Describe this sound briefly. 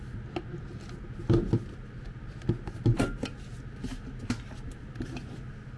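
Plastic clicks and knocks from a stainless-steel electric kettle's handle being handled and fitted back together.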